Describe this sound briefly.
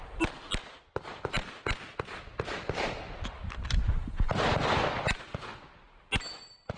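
Semi-automatic pistol being fired in a fast competition course of fire, many sharp reports, mostly in quick pairs, with longer stretches of scuffing noise between strings as the shooter moves between positions.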